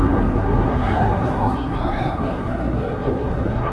대한민국 서울특별시 서초구 방배2동 - Family Meeting on a Holiday
Bangbae District, Family Meeting on a Holiday, children playing a traditional game